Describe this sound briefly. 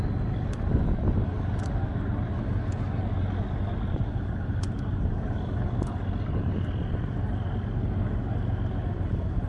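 Steady low drone of a passenger ferry's diesel engine running, with indistinct passenger chatter over it.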